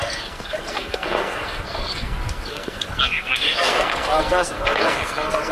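Indistinct voices calling out, growing louder in the second half, over a low steady rumble.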